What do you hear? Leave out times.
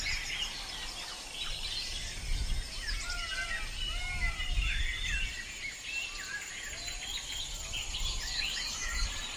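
A dense chorus of many wild birds chirping, whistling and trilling at once, call over call throughout, with a low rumble underneath that swells and fades.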